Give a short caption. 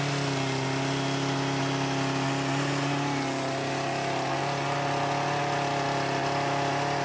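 Gasoline chainsaw idling with a steady engine tone.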